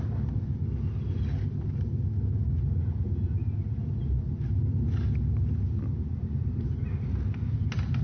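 Steady low rumble, with a few faint clicks and rustles from plastic CD cases being handled.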